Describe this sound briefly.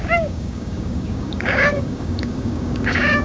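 Domestic cat giving four short chirping meows, the sound a cat makes at birds it is watching through a window.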